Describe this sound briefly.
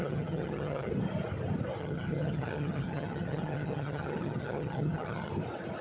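Steady low rumbling background noise, wavering in level without any clear strokes or tones.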